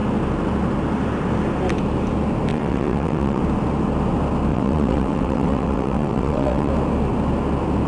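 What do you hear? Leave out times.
Diesel engine of the Alizé passenger shuttle boat running at idle while moored, a loud, steady low rumble with a faint steady tone above it.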